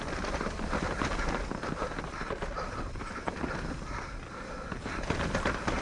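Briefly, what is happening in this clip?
Santa Cruz Bullit electric mountain bike being ridden over a slick dirt trail: tyres on dirt with a steady run of rattling and clicking from the bike over rough ground.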